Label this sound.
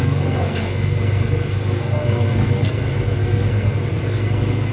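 rumble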